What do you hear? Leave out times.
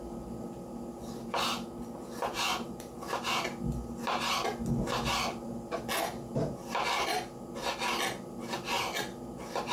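Kitchen knife slicing ripe jackfruit on a plastic cutting board.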